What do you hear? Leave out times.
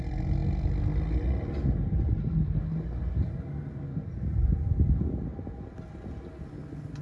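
Engine of a rock-crawling off-road vehicle running under load as it works up a sandstone ledge, revving up and easing off several times, with onlookers' voices calling in the background.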